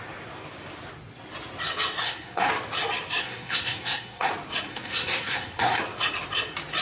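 Flat steel spatula scraping and stirring ginger-garlic-cashew paste around a steel kadai as it fries, with sharp clanks of metal on metal. It starts about one and a half seconds in as a run of scraping strokes, three of them ending in louder knocks against the pan.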